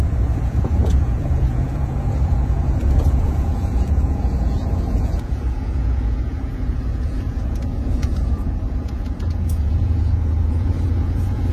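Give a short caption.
Car cabin noise while driving: a steady low rumble of engine and tyres on the road.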